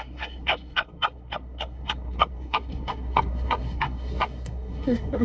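A woman laughing hard in a fast, staccato run of short 'ha' pulses, about four a second, each falling in pitch. It goes on for over four seconds, then eases into looser laughing near the end.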